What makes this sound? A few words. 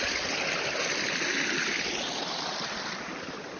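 creek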